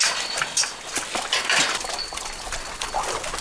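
A herd of Jersey cows milling in a yard: scattered irregular clicks and knocks of hooves and bodies shuffling.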